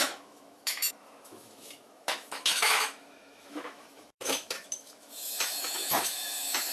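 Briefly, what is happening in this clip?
Metal hand tools and brass fittings clanking and rattling as they are handled and sorted in a metal toolbox.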